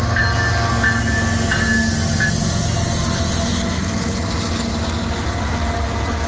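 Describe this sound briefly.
Two diesel freight locomotives, a Norfolk Southern EMD SD70ACe in Southern heritage paint leading a GE AC4400CW, pass at close range with a loud, steady, deep engine drone.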